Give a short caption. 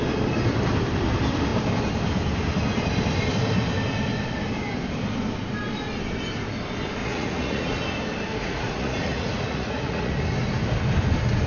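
Double-stack intermodal container cars rolling past.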